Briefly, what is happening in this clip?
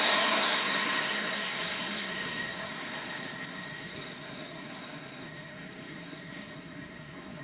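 Scale radio-controlled model helicopter flying past.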